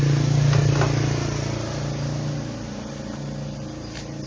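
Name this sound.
engine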